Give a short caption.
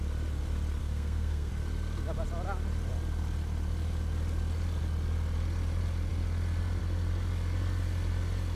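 Small motorcycle engine running steadily under load, a continuous low drone heard from on the bike as it climbs a dirt track.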